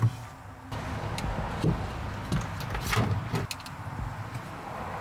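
A hand crimping tool and wires being handled while a butt splice is joined onto a wire: a few short clicks and rustles, the sharpest about one and a half and three seconds in, over a steady faint hiss.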